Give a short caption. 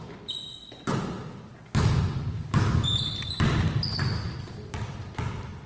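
A basketball being dribbled on a gym floor: irregular echoing bounces, with a few short, high sneaker squeaks between them.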